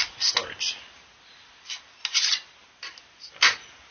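Folded keyboard being slid out of its white cardboard sleeve, rubbing and scraping in short strokes, with a single sharp knock about three and a half seconds in.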